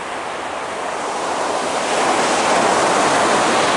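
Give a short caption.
Surf washing onto the beach with wind on the microphone.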